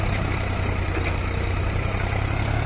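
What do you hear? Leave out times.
Solis tractor's diesel engine running under load as it strains to pull free of deep mud.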